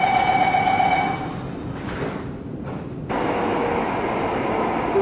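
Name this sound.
metro train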